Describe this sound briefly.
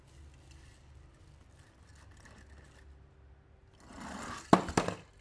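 Toy packaging being handled and torn open: faint rustling.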